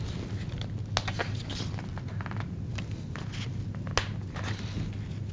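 Light clicks and short rustles of a plastic circle-cutting guide and kraft poster board being shifted and lined up on a cutting mat, over a steady low hum.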